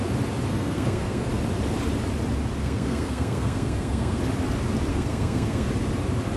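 A river motor ship underway: its engine running with a steady low hum under the wash of water along the hull.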